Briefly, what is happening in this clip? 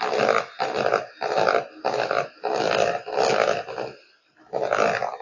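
Electric hand mixer beating thick cake batter in a plastic bowl.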